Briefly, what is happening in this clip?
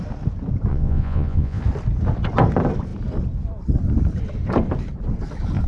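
Wind buffeting the microphone on a small sailing dinghy under way, with a few sharp knocks from the boat and its fittings.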